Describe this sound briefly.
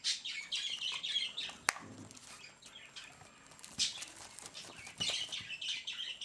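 A stirrer scraping and clicking fast against the sides of a plastic cup as a glue-based slime mixture is stirred. It comes in several bursts of rapid ticking scrapes with short pauses between them.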